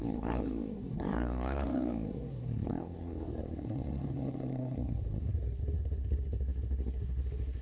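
Kawasaki Ninja 250R's parallel-twin engine through a Musarri slip-on exhaust. The throttle is blipped in quick revs, about three a second, with one longer rev about a second in, and then the engine settles to a steady idle for the second half.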